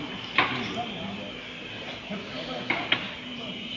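Indistinct voices of people talking in the background, with a sharp click about half a second in and two more about three seconds in.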